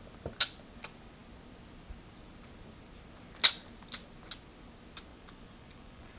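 Baby's wet mouth smacks and clicks as she sucks casserole off her fingers: about six short, sharp smacks scattered irregularly, the loudest about half a second in and near the middle.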